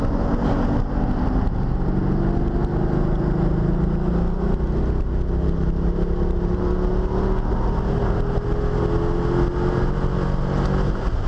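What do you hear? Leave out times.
Car engine with a new aftermarket cam, heard from inside the cabin at track speed, pulling up through the revs and easing off again several times.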